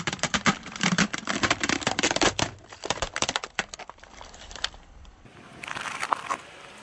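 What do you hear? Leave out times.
Car tyre rolling over an inflatable vinyl globe ball, crushing it flat.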